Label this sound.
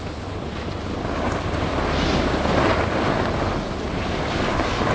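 wind noise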